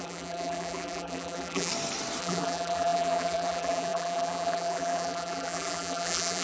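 Vacuum cleaner running steadily as a floor is cleaned, a constant motor whine over a hiss of air, a little louder from about one and a half seconds in.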